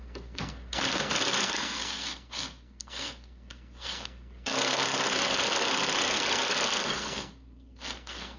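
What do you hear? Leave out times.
Cordless drill with a socket extension spinning out a 10 mm bolt.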